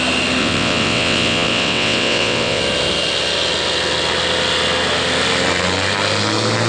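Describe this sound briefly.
Bush Caddy R-80 floatplane's 80 hp Rotax 912 four-cylinder engine and three-blade Warp Drive propeller at high power during a takeoff run on the water.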